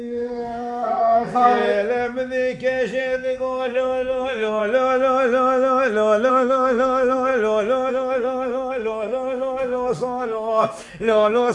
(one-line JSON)
{"title": "Ziya Gökalp, Kılıçı Sk., Sur/Diyarbakır, Turkey - Kurdish singers at the Dengbêj house, Diyarbakır, Turkey", "date": "2019-08-01 14:55:00", "description": "Kurdish traditonal dengbêj singers recorded at the Dengbêj House (Dengbêj Evi), Diyarbakır, Turkey.", "latitude": "37.91", "longitude": "40.23", "altitude": "672", "timezone": "Europe/Istanbul"}